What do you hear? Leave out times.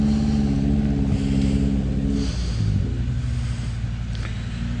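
Off-road 4x4 engine running steadily at low revs as it crawls along a rough lane.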